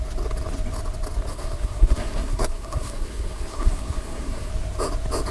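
Broad-nibbed Leonardo Momento Zero Grande fountain pen writing in cursive on notebook paper: faint scratching of the nib's strokes, a little louder about two and a half seconds in and again near the end.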